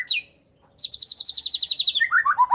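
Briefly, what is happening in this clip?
White-rumped shama (murai batu) singing.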